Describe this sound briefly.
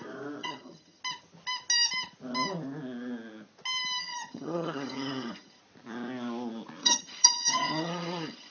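A small dog chewing a squeaky toy: runs of short, sharp, high squeaks, some with a falling pitch, alternating with the dog's low, wavering growls.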